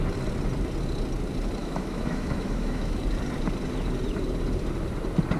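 Mountain bike rolling over brick paving: a steady rumble of the tyres and the rattling bike, with a few short sharp knocks near the end.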